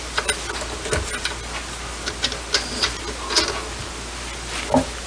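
Scattered light clicks and ticks as the drive belt of a small Cowells 90ME lathe is worked by hand onto a different pulley step, with a sharper knock about four and a half seconds in.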